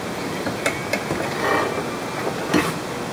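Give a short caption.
Handling noise from gloved hands working a multimeter's test probes against a metal fuel sender unit: a few scattered light knocks and clicks.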